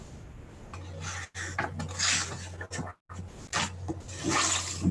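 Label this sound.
rustling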